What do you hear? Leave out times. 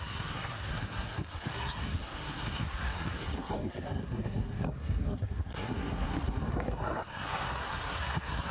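Heavy wind buffeting the microphone of a phone held by a pillion rider on a moving motor scooter, with the scooter running underneath it.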